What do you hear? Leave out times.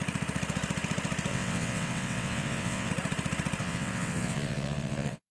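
Small petrol engine of a water pump running steadily with a fast, even beat.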